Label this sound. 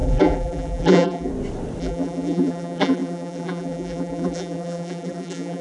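handling noise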